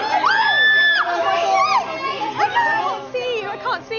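Several people screaming in fright, long high-pitched screams overlapping one another, with shrieks and exclamations that die down near the end.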